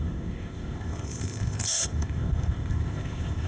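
Wind rumbling on the microphone, with one short, loud hiss about halfway through.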